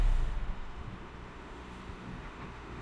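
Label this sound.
car engine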